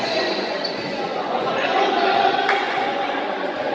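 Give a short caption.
A basketball being dribbled on an indoor court, its bounces mixed with players' and onlookers' voices calling out throughout, in a large hall.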